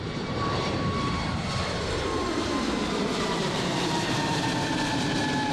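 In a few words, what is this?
jet airliner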